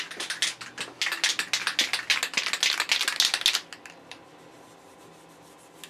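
Aerosol spray-paint can being shaken, its mixing ball rattling in fast clicks for about four seconds, with a short break partway through.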